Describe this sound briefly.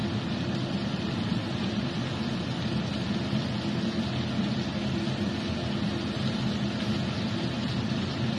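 Food being stir-fried in a steel wok over a steady low hum.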